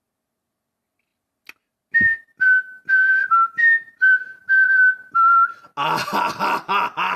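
A person whistling a short tune of about eight clear, steady notes in a repeating high-to-low pattern, followed near the end by a loud voice whose pitch rises and falls.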